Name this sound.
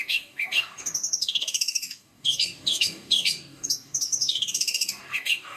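shrike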